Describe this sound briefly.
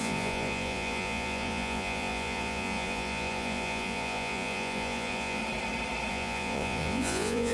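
Laser engraving machine running with a steady hum and a constant high whine while it etches a knob.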